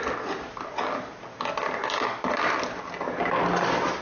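Cardboard and plastic toy packaging crinkling and crackling as hands pull at it, with a couple of sharper snaps about halfway through.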